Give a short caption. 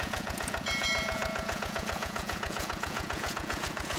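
Single-cylinder Yanmar diesel engine of a Quick G 1000 hand tractor running steadily under load while plowing a flooded rice paddy, with an even, rapid firing beat.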